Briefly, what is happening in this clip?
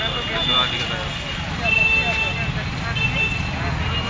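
Indistinct voices of a group of people talking over steady street traffic noise.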